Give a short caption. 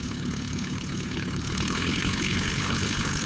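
Hanriot replica's 35 hp Franklin radial engine and propeller running steadily at low throttle.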